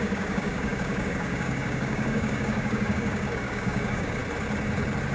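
Truck engine idling steadily, a low, even pulsing rumble.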